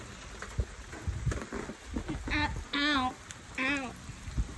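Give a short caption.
Steady rainfall in a thunderstorm, with low thumps from wind and handling on the phone's microphone.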